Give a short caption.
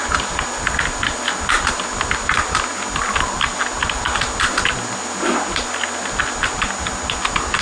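Typing on a computer keyboard: a run of irregular key clicks with brief pauses between words.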